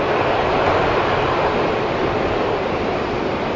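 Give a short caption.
London Underground Northern Line train (1995 stock) heard from inside the carriage.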